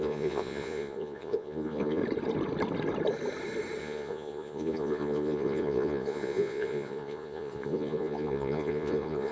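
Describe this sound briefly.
Scuba diver breathing through a regulator underwater.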